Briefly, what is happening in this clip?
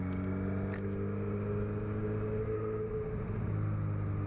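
Honda CB1000R's inline-four engine running under way, its revs climbing and dropping several times as the rider accelerates and eases off, under a steady rush of wind and road noise.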